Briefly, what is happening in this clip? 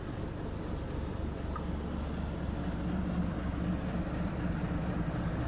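Small diesel shunting locomotive's engine running at low revs as it pulls in, a steady low drone that grows louder as it comes close and passes.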